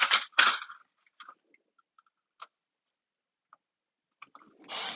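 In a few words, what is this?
drill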